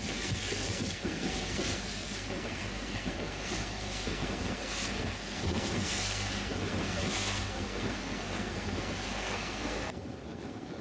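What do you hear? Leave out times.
A motorboat under way at sea: a steady engine hum and water rushing along the hull, with wind buffeting the microphone in gusts.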